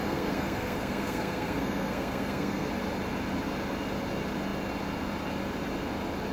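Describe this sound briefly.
Heavy diesel engines running steadily as a multi-axle heavy-haul transporter moves along with a dump truck alongside.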